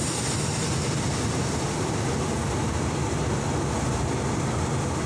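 Steady rushing noise of strong wind and breaking surf, heaviest in the low end, with no distinct events.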